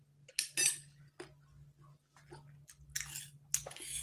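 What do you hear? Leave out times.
A person chewing and crunching mouthfuls of parijoto-berry rujak in an irregular run of bites, smacks and slurps, with small clicks.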